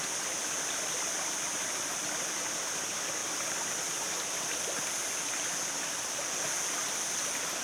MVJQ+FH Bolulla, Espagne - Bolulla - Espagne Divers mix ambiance du jour
Bolulla - Province d'Alicante - Espagne
Divers mix ambiance du jour
ZOOM F3 + AKG 451B
Comunitat Valenciana, España, 15 July 2022